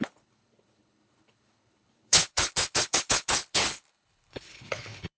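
A quick run of about eight short, sharp blasts of air, then a softer hiss: swarf being blown out of a freshly drilled pilot hole in an aluminium engine block.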